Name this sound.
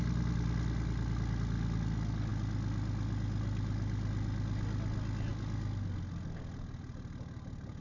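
vehicle engine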